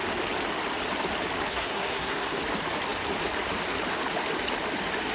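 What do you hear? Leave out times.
Shallow woodland stream burbling steadily as it runs over a low rocky step. A few short, faint songbird chirps sound now and then.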